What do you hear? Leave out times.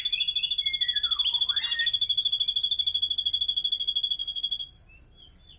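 Caged drongos singing a long, steady, high rolling trill, the 'ngeroll' prized by songbird keepers.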